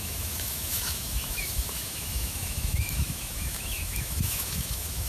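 Outdoor ambience: a low rumble of wind on the microphone with faint, short bird chirps, and two soft thumps, about two and a half and four seconds in.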